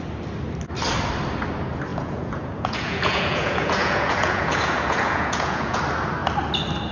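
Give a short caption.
Table tennis ball knocked back and forth in rallies: quick sharp clicks of the ball off the rubber bats and bouncing on the table, in an irregular run throughout.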